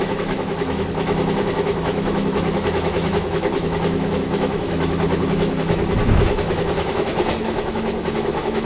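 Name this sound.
train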